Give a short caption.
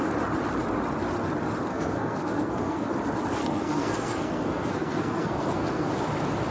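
Steady rumble of city street traffic.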